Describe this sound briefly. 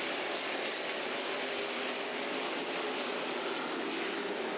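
A pack of street stock race cars lapping a dirt oval. Several engines run at full throttle together, their pitches rising and falling as the cars pass and go round the turns, over a constant loud din.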